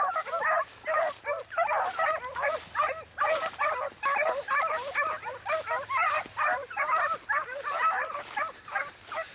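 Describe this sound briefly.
Pack of beagles baying on a rabbit's trail.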